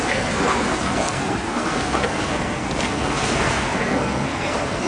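Small outboard motor on an inflatable boat running at low speed over the water, under steady wind noise on the microphone, with faint distant voices.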